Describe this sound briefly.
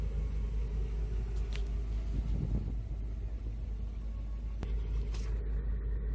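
Steady low rumble of a van's engine idling, heard from inside the cabin.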